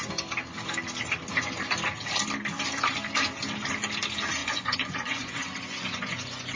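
Water being poured into a shallow plastic tray of peat, splashing and trickling continuously.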